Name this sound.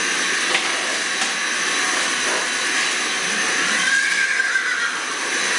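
vacuum cleaner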